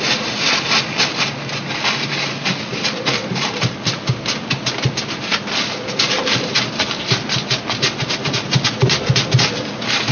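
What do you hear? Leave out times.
Paper towel rubbed quickly back and forth over an oil whetstone held in a guided knife-sharpening system's stone holder, wiping it down. The rubbing grows louder.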